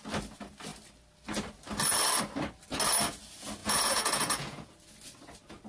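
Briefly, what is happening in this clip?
Stiff broomcorn straws rustling and swishing as they are handled and pressed around a broom handle on a winder, in about five separate bursts.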